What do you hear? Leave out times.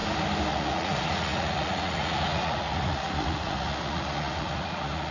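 John Deere 9800i forage harvester's V12 diesel running steadily under load while it picks up and chops grass, with the tractor pulling the trailer alongside.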